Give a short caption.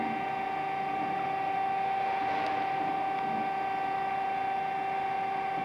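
Machinery running with a steady whine: one firm tone with several overtones.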